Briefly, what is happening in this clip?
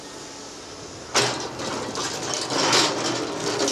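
Heavy crawler excavator's diesel engine running under load while its steel bucket works hard Black Jurassic rock.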